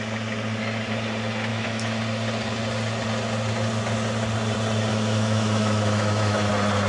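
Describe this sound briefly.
Rally cars passing one after another on a gravel stage.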